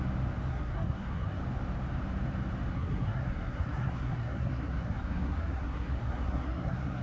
Novakova ulica, Maribor, Slovenia - corners for one minute
one minut for this corner: Novakova ulica 5